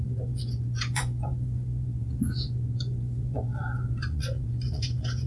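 Cotton swab scrubbing inside the empty pushbutton-switch slot of a DeltaLab Super Time Line delay: faint scratchy rubbing and small clicks, with one soft knock a little under two and a half seconds in, over a steady low hum.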